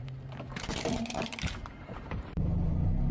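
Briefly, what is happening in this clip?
A car tyre rolls slowly over small plastic bottles on asphalt, crushing them one after another. Each one goes with sharp cracks, pops and crunches of plastic giving way, over a steady low engine hum, and the sound cuts abruptly between objects several times.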